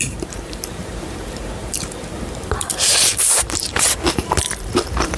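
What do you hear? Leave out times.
Close-miked chewing of stir-fried instant noodles, with many wet mouth clicks and smacks.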